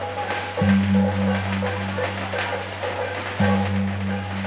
in a small alley, temple festivals, The sound of firecrackers and fireworks
Sony Hi-MD MZ-RH1 + Sony ECM-MS907
Da’an District, Taipei City, Taiwan, February 2012